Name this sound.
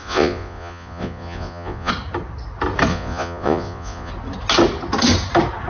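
heat shield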